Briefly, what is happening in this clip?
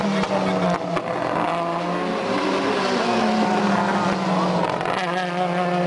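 Race car engines running hard as two cars lap the course.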